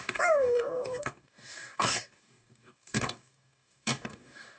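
Plastic Littlest Pet Shop toy figures knocking against a wooden floor: three sharp knocks about a second apart. A brief dog-like whining cry, falling in pitch, comes first, in the opening second.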